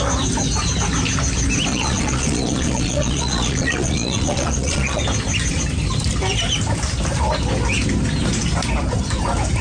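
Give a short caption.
Flock of chickens and Muscovy ducks clucking and calling, short scattered calls throughout over a steady low background noise.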